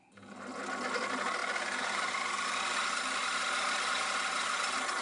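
Milling machine's spindle drive motor switched on with a click, spinning up over about a second, then running with a loud, steady mechanical whirr. This drive is the source of the machine's noise, not the very quiet brushless ODrive axis motor.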